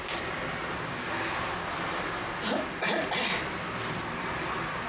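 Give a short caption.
A person coughing.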